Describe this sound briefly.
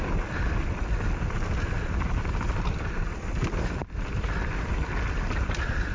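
Steady wind rushing over the microphone, with a running vehicle engine underneath during a ride.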